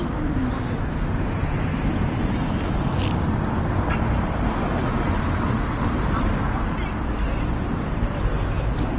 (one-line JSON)
{"title": "Am Stadtpark, Schkeuditz, Deutschland - rathaussplatz schkeuditz", "date": "2018-02-12 17:42:00", "description": "Menschen, Autos, Straßenbahnendhaltestelle, etc. Aufgenommen am 12.2.2018 am späten Nachmittag. Aufnahme bei einem Soundwalk im Rahmen eines Workshops zu Klangökologie. Mit Beeke, Greta und Selma. ZoomH4n + RødeNT5", "latitude": "51.40", "longitude": "12.22", "altitude": "110", "timezone": "Europe/Berlin"}